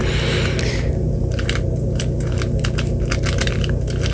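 MoYu GEO Cube, a 3x3 shape-mod twisty puzzle, having its plastic layers turned quickly by hand: an irregular run of short clicks and clacks.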